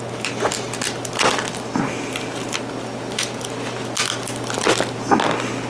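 Pliers gripping and prying at the hardened potting compound inside an LED bulb's plastic housing: irregular crunching and sharp cracks, the loudest about a second in. The driver, set in the compound, is stuck fast and does not come loose.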